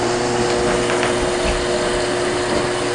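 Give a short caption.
Front-loading washing machine running.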